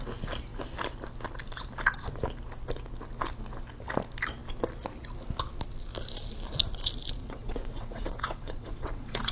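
Close-miked chewing and biting of chicken wings: a run of short, irregular mouth clicks and smacks as the meat is bitten off the bone and chewed.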